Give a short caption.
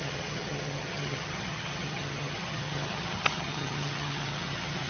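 Steady outdoor background noise.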